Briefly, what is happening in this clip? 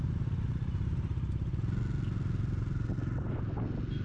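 Bajaj Dominar 400 single-cylinder motorcycle engine running steadily on the move under a steady rushing noise. The sound cuts out for an instant a few times.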